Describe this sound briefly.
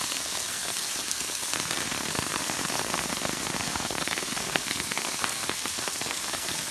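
Heavy typhoon rain pouring onto a paved street: a steady hiss thick with the patter of drops.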